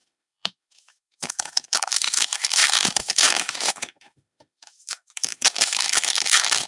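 Foil trading-card pack wrapper being torn open and crinkled by hand, in three stretches of rustling with short quiet gaps between them.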